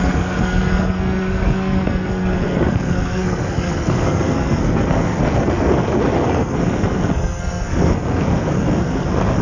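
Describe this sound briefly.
Onboard sound of a racing kart's two-stroke engine under load.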